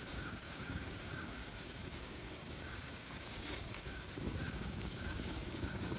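Steady high-pitched insect chorus in summer woods, with shorter chirps repeating about every second and a half. A soft low rushing noise comes in during the second half.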